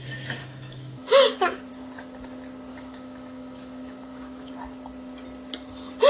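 Mouth sounds of a person eating instant noodles: quiet chewing, with two short, louder pitched slurps, about one and a half seconds in and near the end. A steady low hum runs underneath.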